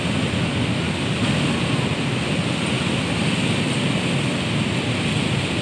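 Strong wind blowing through trees and shrubs, a steady rushing noise.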